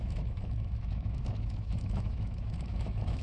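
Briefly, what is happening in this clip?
Road bike riding over cobblestones: a continuous rattling clatter of many small jolts over a steady low rumble.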